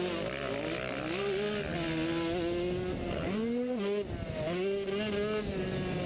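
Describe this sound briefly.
Yamaha YZ125 two-stroke motocross bike under race load, its engine revving up and dropping back again and again through the gears and corners.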